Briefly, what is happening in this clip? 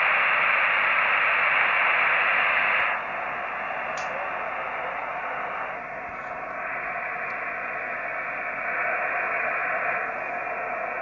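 Single-sideband receiver hiss from amateur radio transceivers with no station coming through.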